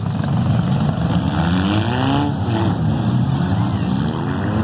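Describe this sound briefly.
Demolition derby cars' engines revving hard, several at once, their pitch climbing and falling in long sweeps.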